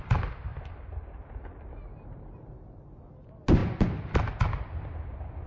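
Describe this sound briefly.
Aerial firework shells bursting: loud sharp bangs, some single and some in quick clusters of two to four, each trailing off, with a steady hiss between them.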